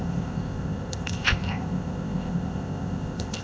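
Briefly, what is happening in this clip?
Irregular, scattered clicks of a computer mouse and keyboard over a steady low hum.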